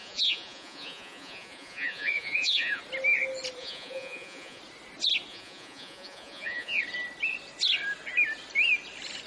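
Small birds chirping and calling: a few sharp, loud chirps a couple of seconds apart, with softer warbling, gliding notes between them.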